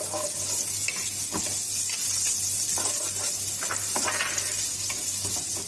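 Chopped onion sizzling in a little hot oil in a pot, stirred with a wooden spoon that scrapes and knocks against the pan again and again over a steady hiss.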